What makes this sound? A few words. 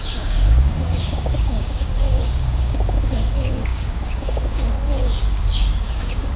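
pigeon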